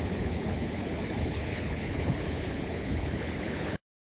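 Surf washing on a sandy beach with wind on the microphone, a steady noise heaviest in the lows; it cuts off abruptly near the end.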